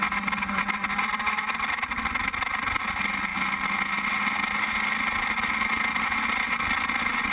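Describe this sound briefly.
Open-wheel formula race car's engine running hard at speed, heard from the car itself.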